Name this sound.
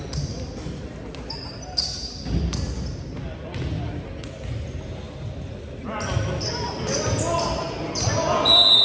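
buzzer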